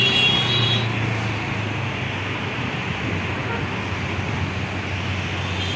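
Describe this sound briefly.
Steady noise of road traffic.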